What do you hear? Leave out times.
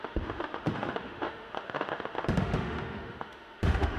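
Aerial fireworks shells bursting in quick, irregular succession: deep booms, each trailing off in an echo, mixed with runs of sharper, denser bangs.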